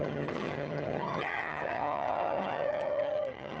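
Crowd of marathon runners at the start line: a single sharp bang about half a second in, then several voices whooping and cheering, with rising and held shouts.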